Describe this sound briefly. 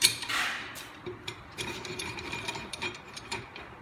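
Stainless steel tuna missiles being handled on a wooden table: irregular metal clicks, clinks and scrapes from the latch, handle and hook arms.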